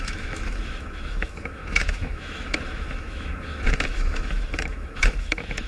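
Mountain bike rolling fast down a loose gravel trail: tyres crunching over stones with frequent sharp knocks and rattles from the bike over bumps, the loudest about three and a half and five seconds in. Wind buffets the camera's microphone with a steady low rumble.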